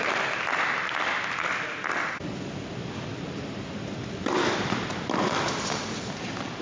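Scattered clapping and applause from a small crowd, cut off about two and a half seconds in; then a tennis ball struck hard twice, a serve and its return, a little under a second apart.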